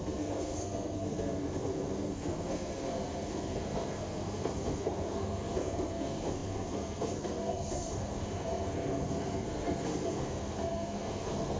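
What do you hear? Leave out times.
Ohmi Railway MoHa 220-series electric railcar running steadily, heard from inside the car: a continuous rumble with a steady whine from its nose-suspended (tsurikake) traction motors and gearing, and wheels clicking over the rail joints.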